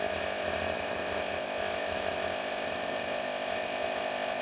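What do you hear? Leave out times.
AstroAI portable 12 V air compressor running steadily with an even, high-pitched motor hum, pumping a car tire that is nearly up to pressure at about 41.5 PSI.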